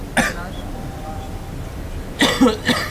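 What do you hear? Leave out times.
Short bursts of a person's voice.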